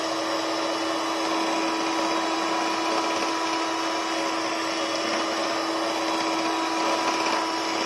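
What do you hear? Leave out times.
Electric hand mixer running at a steady speed, its twin beaters whisking a thin cheesecake batter in a bowl. The motor gives an even, unchanging hum.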